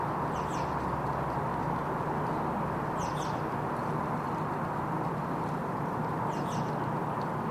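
Outdoor ambience: a small bird gives a short, high chirping call three times, about every three seconds, over a steady background hiss.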